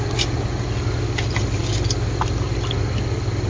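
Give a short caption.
Electric pond pump running with a steady low hum, air still trapped in the pump system. A few light clicks of handling sound over it.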